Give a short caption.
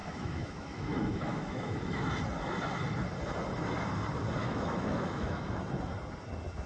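Boeing 737 jet engines at takeoff thrust through the takeoff roll and lift-off.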